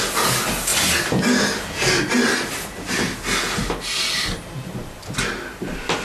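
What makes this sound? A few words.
table knocks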